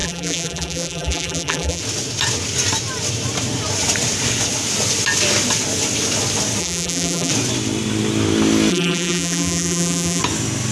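Butcher's cleaver chopping beef on a wooden log chopping block: a few sharp, irregularly spaced knocks over steady street noise. Between about seven and a half and nine and a half seconds in, a motor vehicle's engine hum rises and fades as it passes.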